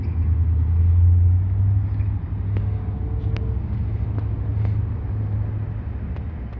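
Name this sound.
motor vehicle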